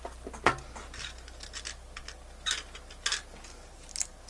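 A handful of light clicks and short scratchy rustles from handling small battery packaging while a 321 button-cell watch battery is picked out from a stock of spares. The sharpest click comes just under a second in.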